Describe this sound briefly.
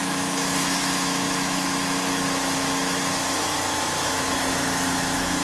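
Pyke rail crane's engine running steadily at idle.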